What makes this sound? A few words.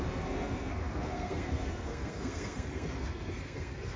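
freight train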